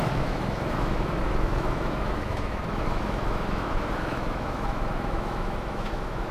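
Motor scooter riding along a road, heard from its handlebar: a loud, uneven rumble of wind on the microphone over the engine and road noise.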